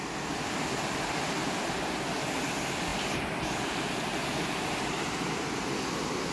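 Rushing water of a rocky stream, a steady, even rush with no breaks.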